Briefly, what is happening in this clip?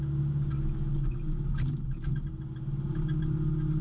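John Deere 190E excavator's diesel engine running steadily under working load, heard from inside the cab, with irregular clanks and knocks throughout as the boom and bucket move and push soil.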